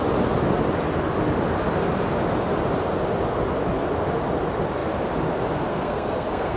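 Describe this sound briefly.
Jet noise from an Airbus A380's Rolls-Royce Trent 900 engines during the landing rollout just after touchdown.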